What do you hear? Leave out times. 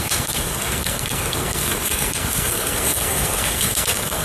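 Small wood campfire crackling, with sharp pops and snaps scattered irregularly over a steady low hiss.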